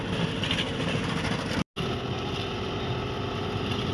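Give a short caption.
Field audio of a steady engine running under a background of people's voices.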